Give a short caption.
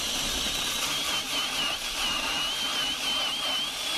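Milwaukee cordless drill spinning an 8-inch K-Drill ice auger through the ice.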